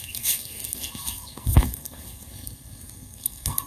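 Sparse sharp cracks and clicks from dry twigs in a freshly lit open wood fire, the loudest crack a little under two seconds in and a quick run of small clicks near the end.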